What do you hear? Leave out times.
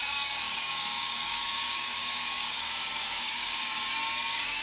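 Small electric RC helicopter in flight, its motor and rotors giving a steady high-pitched whine that wavers gently up and down in pitch as it hovers and moves about.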